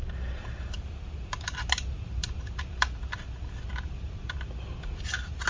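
Small screws being tightened into a metal drive bracket on a 2.5-inch SSD with a precision screwdriver: scattered light clicks and ticks of the driver and screws, over a faint steady low hum.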